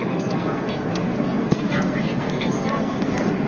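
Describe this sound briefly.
Steady airliner cabin noise at cruise: the even rumble of engines and airflow heard from inside the cabin.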